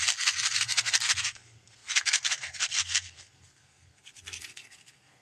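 Hello Kitty glitter button badge shaken by hand, its glitter rattling in quick, scratchy clicks: two runs of about a second and a half each, then a fainter short one near the end.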